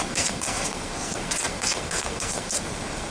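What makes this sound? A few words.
playing cards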